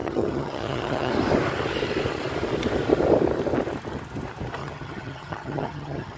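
Wind buffeting the microphone in irregular gusts, over the low running of motor scooters.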